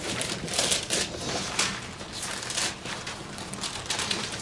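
Thin Bible pages being turned, a run of soft rustles and crinkles.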